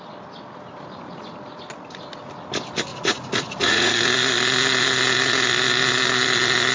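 O.S. two-stroke glow-fuel (nitro) engine in an HPI RC monster truck being started: a few short sharp bursts a little over two and a half seconds in, then about three and a half seconds in it catches and settles into a steady, even idle.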